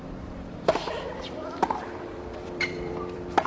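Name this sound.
tennis ball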